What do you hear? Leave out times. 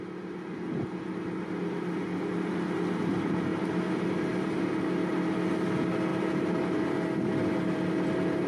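Vervaet Hydro Trike self-propelled slurry injector running steadily as it drives across the field, growing steadily louder as it approaches, with a steady whine over the engine.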